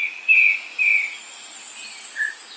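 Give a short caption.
Birds singing in fast, high-pitched trilled and chirping phrases.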